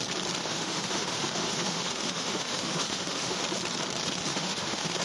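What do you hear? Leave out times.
Heavy downpour with hail pelting the car's roof and windshield, a dense steady patter of countless small impacts heard from inside the car.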